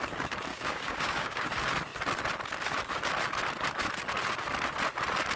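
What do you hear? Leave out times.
MEMU (mainline electric multiple unit) train running at speed, heard from its open doorway: wind rushing over the microphone with the rumble and irregular clatter of the wheels on the track.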